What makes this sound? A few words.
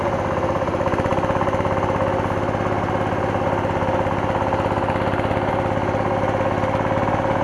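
hand tractor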